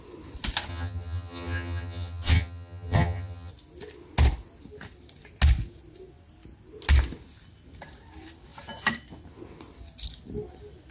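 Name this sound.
knocks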